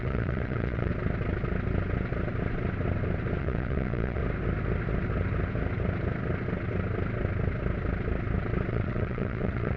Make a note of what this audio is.
Sound effects > Other mechanisms, engines, machines
250827 105648 PH Ferryboat engine
Ferryboat engine at cruise speed. (Take 1) Recorded between Calapan city and Batangas city (Philippines), in August 2025, with a Zoom H5studio (built-in XY microphones). Fade in/out applied in Audacity.
motor, noise, mechanism, boat, machinery, ferry, motorboat, atmosphere, engine, seaman, seamen, ferryboat, field-recording, ambience, noisy, diesel, tanker, container-ship, machine, Philippines, ship, loud